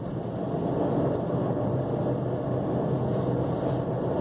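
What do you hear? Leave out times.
Steady in-cabin road noise of a Chevrolet Cavalier cruising on a snow-covered highway: its tyres running over the snowy road, with the engine humming underneath.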